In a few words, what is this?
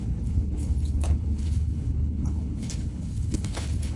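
wrapper crumpling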